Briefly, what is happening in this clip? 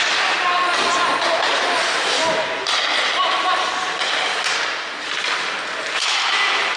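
Ice hockey play in an echoing rink: sticks and puck clacking and skates scraping the ice, with sharp knocks ringing around the arena.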